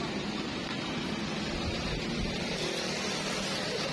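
A motor vehicle engine running steadily close by, with one sharp click about a second in.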